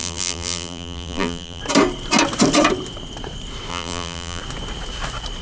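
A few short metal clinks and scrapes, clustered about one and a half to two and a half seconds in, as the pizza peel is drawn out and the metal door is set on the mouth of the small pellet pizza oven. A steady, high insect drone runs underneath.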